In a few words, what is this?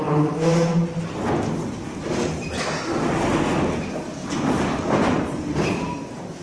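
applause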